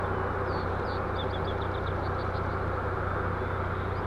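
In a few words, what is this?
ambience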